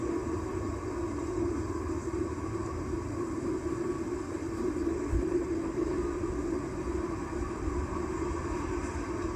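Outdoor horn loudspeaker of a mini bosai musen warning system switched on and live, putting out a steady hum with hiss and no tone yet; it starts suddenly at the outset.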